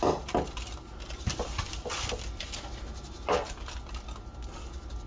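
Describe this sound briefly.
Kitchen handling noises as brown sugar is put onto seasoned turkey legs and wings: light rustling and scraping throughout.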